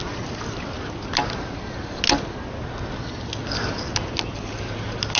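Sharp mechanical clicks from a baitcasting reel being handled and adjusted: two loud clicks about a second apart near the start, then a few fainter irregular clicks later.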